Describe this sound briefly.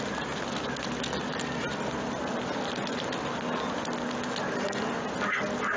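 Mallard ducks pecking bread off asphalt, their bills making scattered small taps and clicks on the ground.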